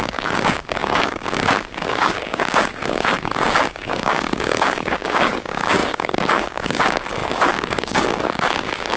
ул. Лесная, Сергиев Посад, Московская обл., Россия - Winter walk
Several people walking on the winter path in the forest. It's frosty, temperature is about -19C. Nice shiny day.
Recorded with Zoom H2n (MS mode).
17 January 2021, 12:25